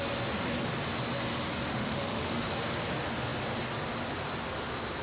Stockum, Düsseldorf, Deutschland - düsseldorf, trade fair, hall 16
Inside hall 16 of the Düsseldorf trade fair during the DRUPA. Soundwalk through the hall recording the sound of of different kind of printing machines.
soundmap nrw - social ambiences and topographic field recordings
Düsseldorf, Germany